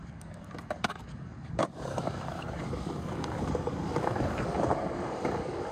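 Skateboard wheels rolling over smooth concrete as the skater pushes off, a steady rumble that grows louder from about one and a half seconds in. A few sharp clacks stand out over the rolling, the loudest about one and a half seconds in.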